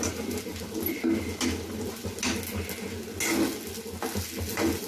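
Metal spoon stirring soaked sago pearls and diced potato in an oiled metal pan, scraping and clacking against the pan at irregular intervals, with the sharpest clack about three and a half seconds in. Oil sizzles under the stirring.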